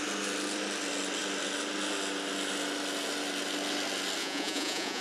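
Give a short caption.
Walk-behind gasoline push mower's small engine running steadily while cutting grass, heard from a distance.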